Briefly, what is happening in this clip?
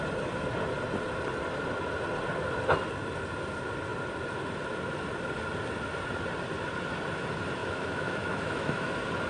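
GNR N2 0-6-2T steam tank locomotive No. 1744 standing with steam hissing steadily.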